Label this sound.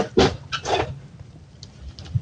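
rooster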